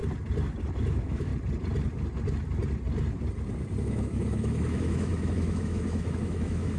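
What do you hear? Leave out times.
The four-cylinder de Havilland Gipsy Major engine of a DH.82A Tiger Moth biplane running at low power, heard from the open cockpit.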